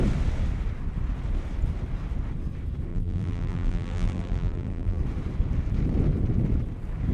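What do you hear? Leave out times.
Airflow buffeting a camera microphone during a paraglider flight.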